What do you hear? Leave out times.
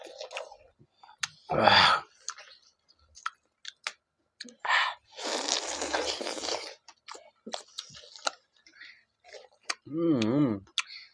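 Several people biting and chewing juicy watermelon slices: crunchy bites and chewing in irregular bursts, with many small wet mouth clicks.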